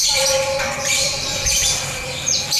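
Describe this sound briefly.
Domestic canary singing vigorously: repeated loud bursts of high chirps and trills, with a steady high tone underneath.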